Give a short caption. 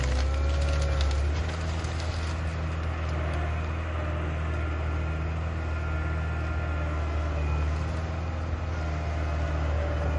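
Track loader's diesel engine running steadily as the machine pushes over trees and brush, with wood cracking and splintering throughout.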